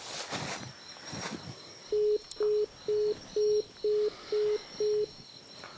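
Phone call tone heard from a mobile phone held to the ear: seven short, even beeps at one pitch, about two a second. The call is not going through.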